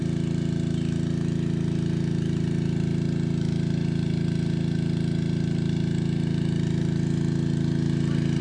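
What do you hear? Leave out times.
A small engine running steadily at an even speed: a loud, constant low drone with a rapid even beat and no change in speed.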